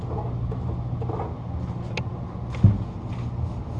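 Paint roller being rolled through paint in a metal roller tray, with a sharp click and then a heavier knock a little after the middle, over a steady low hum.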